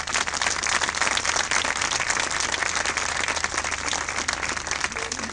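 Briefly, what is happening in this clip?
Large crowd applauding steadily, a dense sustained clatter of clapping.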